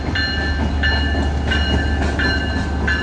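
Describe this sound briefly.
Diesel-electric freight locomotives approaching and passing close by, their low engine rumble growing steadily louder.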